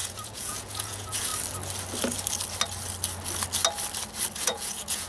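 Irregular scratchy scraping with sharp little clicks as a corroded battery cable terminal is scrubbed clean by hand, over a faint low steady hum.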